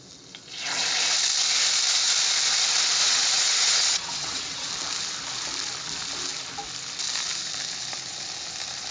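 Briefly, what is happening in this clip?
Oil and lemon zest sizzling in a hot frying pan, surging several times into loud hissing as hot water goes into the hot oil, with light clicks as raw trofie pasta is tipped into the pan.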